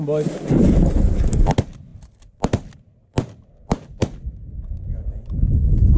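A quick volley of shotgun shots from several duck hunters: about seven sharp reports over two and a half seconds, each with a short echo. Before them come a brief shout and a burst of rustling with wind on the microphone.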